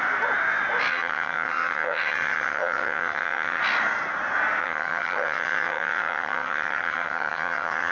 Lithuania, Utena, town birds
crows and gulls and smaller things